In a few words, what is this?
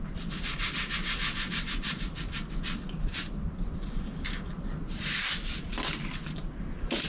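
rubbing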